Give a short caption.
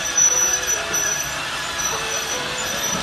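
Toy Christmas train set running around its plastic track: a steady motor whir and wheel rattle, with a thin tune of held notes above it.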